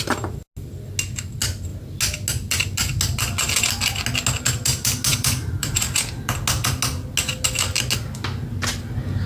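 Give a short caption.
Small metal parts of a pressure-washer piston pump clicking and clinking as they are handled and fitted by hand.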